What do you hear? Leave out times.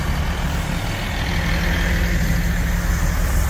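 Three-car Class 165/166 Turbo diesel multiple unit passing slowly. Its underfloor diesel engines run with a steady low hum over wheel and rail noise, growing louder as it draws alongside.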